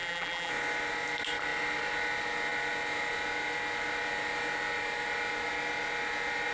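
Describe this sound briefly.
IBM PS/2 Model 80 running.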